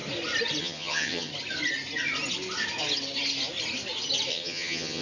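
Many caged canaries chirping and twittering at once in a dense, continuous chorus, with people talking in the background.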